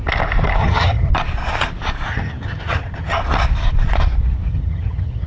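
Boots stepping along the rusted steel walkway of the Duga over-the-horizon radar antenna: a quick, irregular run of clanks and scrapes that stops about four seconds in, over a low rumble.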